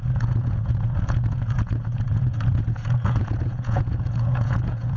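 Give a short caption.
Mountain bike riding fast down a dirt singletrack: steady wind rumble on the microphone, with tyres on dirt and the bike clattering and rattling over bumps.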